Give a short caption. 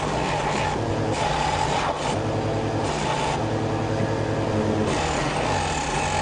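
A 6-inch bench grinder running with a buffing wheel.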